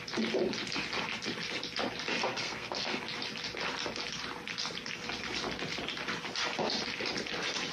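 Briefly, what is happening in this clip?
Three-week-old French bulldog puppies licking and lapping soft food off rubber lick mats: a faint, constant patter of small wet smacks and clicks.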